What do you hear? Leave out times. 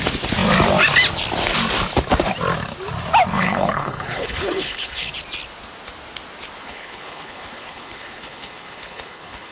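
A lioness attacking a cheetah.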